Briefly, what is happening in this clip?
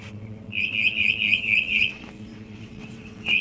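Male northern mockingbird singing.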